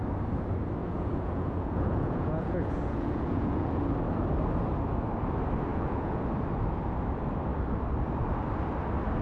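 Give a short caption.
Wind rushing over the camera microphone and tyre noise from a bicycle riding along a paved street, growing louder as the bike picks up speed.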